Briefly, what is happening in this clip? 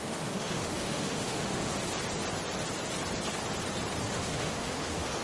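Steady rain falling and splashing into standing water on a flat surface, an even hiss of many drops.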